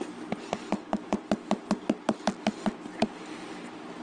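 A quick, even run of about a dozen sharp taps, roughly five a second, starting about half a second in and stopping a little after three seconds.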